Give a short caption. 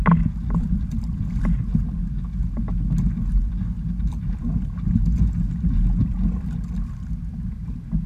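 Wind buffeting the microphone in a steady, uneven low rumble, with water splashing and lapping against the hull of a Hobie sailing kayak under sail.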